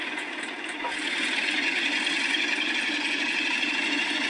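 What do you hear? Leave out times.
Diesel locomotive engine running steadily.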